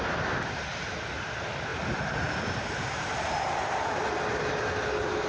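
Airplane engine noise, a steady rumble with a faint, even whine coming in about two-thirds of the way through, while wind buffets the microphone.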